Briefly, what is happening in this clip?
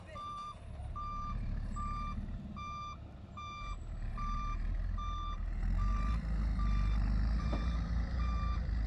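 BMC Pro log truck's diesel engine running hard under load while it reverses up a loose dirt track, its reversing alarm beeping steadily.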